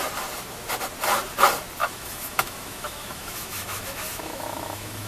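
Cardstock being pressed and rubbed flat by hand, a series of short rustles and scrapes of paper against paper and the scoring board.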